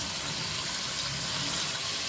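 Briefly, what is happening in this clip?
Marinated chicken pieces sizzling in hot oil in an aluminium pot: a steady hiss that starts abruptly.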